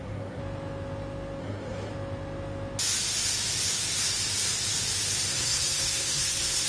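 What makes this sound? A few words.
airbrush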